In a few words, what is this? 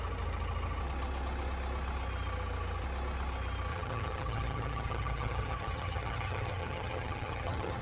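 diesel engine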